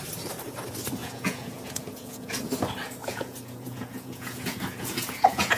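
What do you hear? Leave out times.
A husky and a malamute play-wrestling on a tile floor: claws clicking and scrabbling.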